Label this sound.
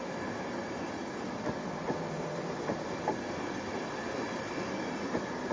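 train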